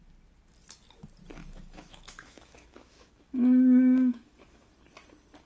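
Close-miked chewing of a boiled shrimp, with many faint wet mouth clicks. About three and a half seconds in comes a held "mmm" hum at one steady pitch, lasting under a second.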